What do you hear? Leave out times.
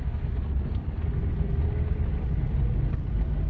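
Car cabin noise while driving slowly over a rough, unpaved dirt and gravel road: a steady low rumble of tyres, suspension and engine.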